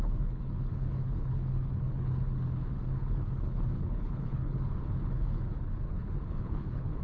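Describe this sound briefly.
Steady cabin noise of a 2021 Renault Arkana 1.3 TCe cruising at motorway speed, heard from inside the car: a low, even road and tyre rumble with wind noise.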